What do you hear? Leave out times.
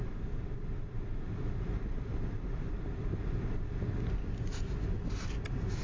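Steady low rumble of road and engine noise heard from inside a moving taxi cab.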